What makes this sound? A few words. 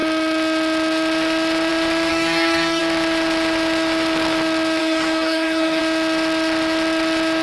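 model airplane motor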